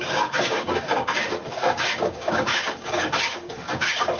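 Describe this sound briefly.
Hand plane cutting a pine board: a quick run of back-and-forth strokes of the blade shaving the wood.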